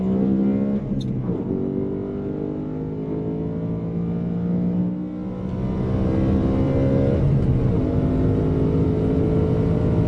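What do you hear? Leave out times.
BMW M3 E92's naturally aspirated 4.0-litre V8 heard from inside the cabin, accelerating through the gears of its manual gearbox.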